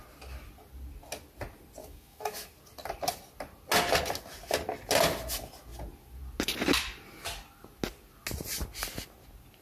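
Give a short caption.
Plastic and metal clicking and rattling as CDs and a Sony XA-250 compact disc magazine are handled and the magazine is slid into a Sony 10-disc car CD changer.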